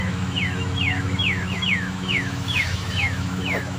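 A bird calling over and over: a quick series of short downward-slurred chirps, about two a second, over a steady low drone.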